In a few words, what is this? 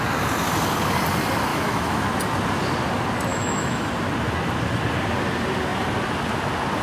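road traffic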